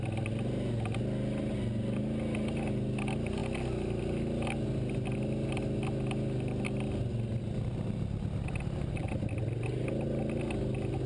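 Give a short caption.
ATV engine running under way on a rough dirt trail, heard from on the machine, its pitch rising and falling with the throttle, with many short knocks and rattles from the bumps.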